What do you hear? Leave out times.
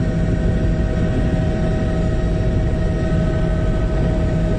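A steady mechanical drone: a loud low rumble with several constant humming tones above it, neither rising nor falling.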